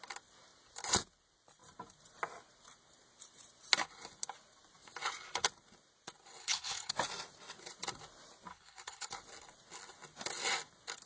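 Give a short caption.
Irregular taps, scrapes and rattles of a wire cat-toy wand and its dangling toy knocking against a wooden board and the rim of the hole, with a few sharper knocks.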